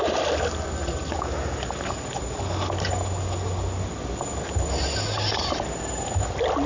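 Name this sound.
fishing reel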